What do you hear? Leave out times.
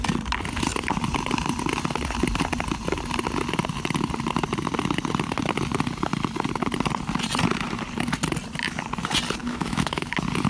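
Ice skate blades scraping across clear, cracked lake ice, a continuous hiss broken by many sharp irregular clicks and crackles.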